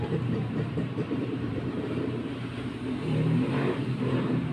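Epson inkjet printer's motors and gears running through their power-on cycle, a low mechanical whir that grows louder for a moment about three seconds in. It is the sign that the printer now powers up after its power supply repair.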